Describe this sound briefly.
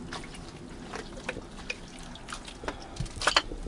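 Glass bottles clinking and knocking as they are handled, among wet, dripping noises.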